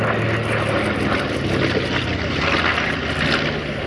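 B-25 Mitchell bomber's twin Wright R-2600 radial engines and propellers droning loudly on a low flyby, the noise swelling as the plane passes about two to three seconds in.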